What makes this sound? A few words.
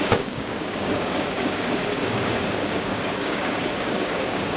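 riot ambience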